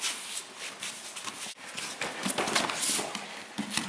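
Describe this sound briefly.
Bare feet slapping and shuffling on foam training mats, with the scuffing and tugging of heavy gi cloth, as two grapplers spar standing and fight for grips.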